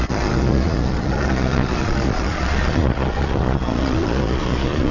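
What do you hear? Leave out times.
Motocross dirt bike engine ridden hard.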